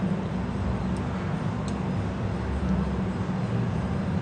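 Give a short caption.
Steady low hum of background machinery, with a few faint, light clicks of hand tools and metal parts being handled on a workbench.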